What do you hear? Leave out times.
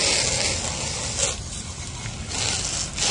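Water from a hose spraying over spinning reels and fishing rods to rinse the salt water off them: a steady hiss of spray with louder splashing now and then.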